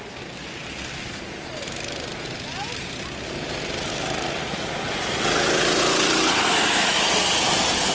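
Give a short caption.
A pack of racing go-karts passing on the track, their small engines buzzing.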